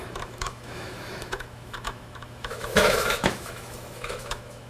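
Small metallic clicks and taps of open-end wrenches working the lock nuts on a motorcycle's gear-shift rod, with a short louder clatter about three seconds in.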